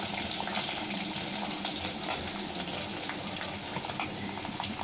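Sliced onions sizzling in hot oil in a kadhai just after going in, with a few light clicks of a steel ladle against the pan. The sizzle is loudest at first and slowly eases off.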